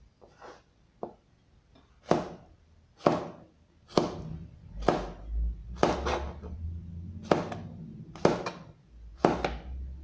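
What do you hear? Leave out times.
Knife chopping a nopal cactus pad into small pieces on a plastic cutting board.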